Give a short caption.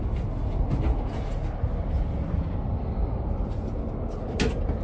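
Clicks and knocks of the Peugeot e-Partner's cargo-bulkhead load-through flap being handled and swung open.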